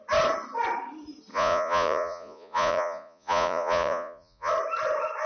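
Dogs in kennel runs barking loudly, bark after bark in bursts about once a second.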